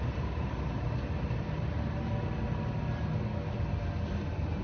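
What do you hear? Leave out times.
Interior of a Mercedes-Benz O 405 NH city bus on the move, its Mercedes M 447 hG CNG engine and ZF Ecomat automatic gearbox giving a steady low drone. A thin whine over it drifts slowly up and down.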